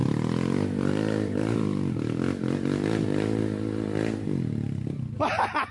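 Off-road motorcycle engine revving up and down in uneven bursts, fading out about four and a half seconds in; people shouting near the end.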